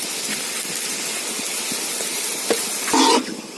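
Masala gravy sizzling steadily in a large metal pot, then in the last second or so a metal ladle scrapes and knocks against the pot as stirring starts.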